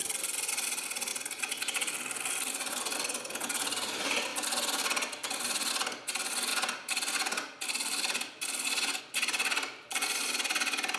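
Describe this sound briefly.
A turning tool cutting a Banksia pod spinning on a wood lathe: a loud hissing cut as it works through the pod's fibrous outer fuzz toward the harder core.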